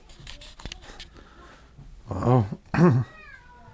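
A few faint clicks, then two loud drawn-out vocal sounds a little over two seconds in, each rising and falling in pitch, the second trailing off in a falling glide.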